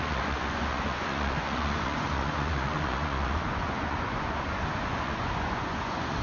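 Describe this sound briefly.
City street traffic noise.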